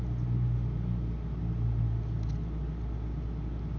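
Steady low machine hum, with a few faint light ticks about halfway through.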